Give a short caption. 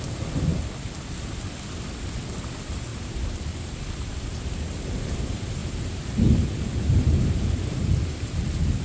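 Thunder rumbling in long, low rolls over steady rain.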